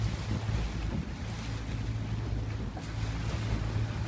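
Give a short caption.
A small open tour boat's engine droning steadily under way, with water rushing against the hull and wind buffeting the microphone.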